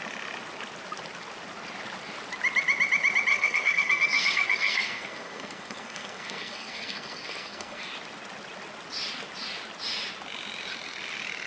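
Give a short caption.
Birds chirping and calling over a steady background hiss.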